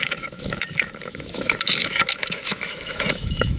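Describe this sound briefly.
Close rustling and scraping as a hunter pushes on foot through dry grass and bare brush, branches dragging across his clothing and shotgun, with scattered twig snaps and clicks.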